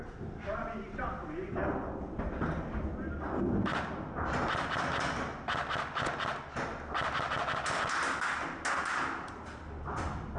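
Airsoft rifle fire: a rapid run of sharp clicks and knocks starting about four seconds in and going on until just before the end, heard from inside a metal shipping container. Voices come before it.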